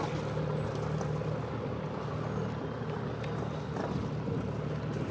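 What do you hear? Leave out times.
Motor cruiser's engine running steadily at slow speed, a low even hum.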